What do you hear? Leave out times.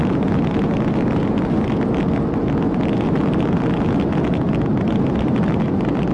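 Steady road, tyre and wind noise of a car driving at highway speed, heard from inside the cabin, loud and unbroken with a faint steady hum.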